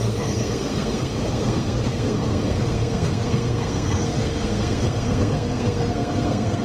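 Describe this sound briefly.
Diesel train running along the rails, its wheels squealing in thin, high tones now and then.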